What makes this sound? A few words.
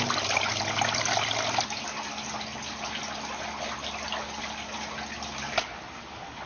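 fountain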